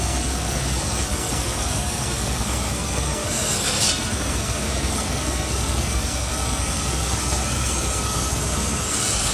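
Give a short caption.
Woodmaster automatic corner-block cutting and drilling machine running: a steady motor hum.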